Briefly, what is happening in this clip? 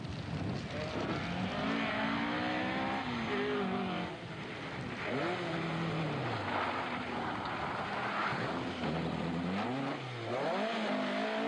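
Rally car engine revving hard through the bends and gear changes, its pitch rising and falling again and again.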